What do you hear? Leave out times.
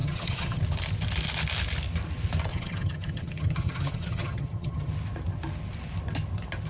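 Crab ramen cooking in a stainless-steel pot, over a steady low rumble.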